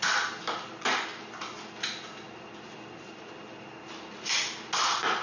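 Sharp plastic clicks and clacks from a Nerf Zombie Strike Crosscut spring blaster being handled: a few in the first second, then a quiet stretch, then a quick run of four clicks near the end.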